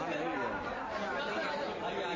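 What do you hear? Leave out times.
Overlapping chatter of several people talking at once, with no one voice clear.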